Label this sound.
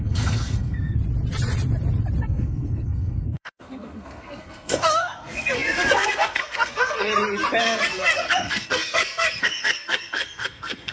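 laughter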